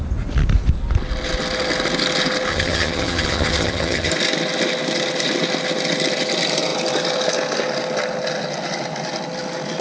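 A Tumble-Bee rotary rock tumbler running: a steady motor hum under a continuous rattle and grind of stones turning in the barrel. It starts about one and a half seconds in, just after a low rumble with a couple of thumps.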